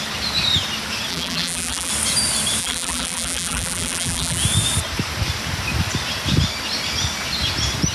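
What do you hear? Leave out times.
Small birds chirping now and then in tropical trees, short high calls scattered through, over a steady outdoor background with low rumbling bumps.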